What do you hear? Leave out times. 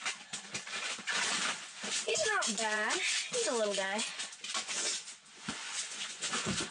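Clicks and rustles of a small rainbow trout being handled and unhooked over an ice-fishing hole.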